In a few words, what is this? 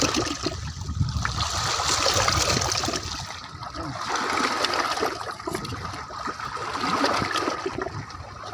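sea waves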